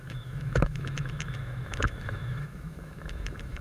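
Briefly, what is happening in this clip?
A run down a groomed ski piste: edges scraping and hissing over packed snow, with scattered clicks and knocks.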